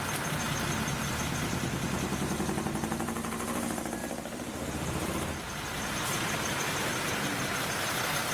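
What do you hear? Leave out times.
Decorated truck's diesel engine idling steadily through a manifold-split (mani-wari) exhaust.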